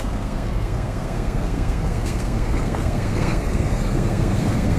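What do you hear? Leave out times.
Road traffic passing on a wet road, with tyre hiss and engine noise.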